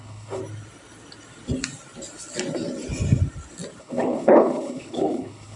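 Kitchen handling sounds: a few knocks and clinks of a ceramic bowl and utensils being moved about, the sharpest clink with a short ring about two-thirds of the way through.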